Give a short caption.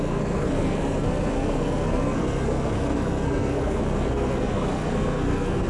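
Motor vehicle engine running with a steady low hum.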